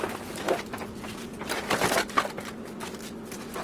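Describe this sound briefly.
Camera packaging being unboxed by hand: a cardboard box and inner trays opened, and accessories in plastic bags set down on a wooden table, giving scattered taps, knocks and rustles over a steady low hum.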